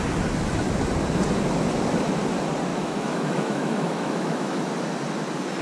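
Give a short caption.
Small sea waves breaking and washing up a sandy beach, a steady surf hiss.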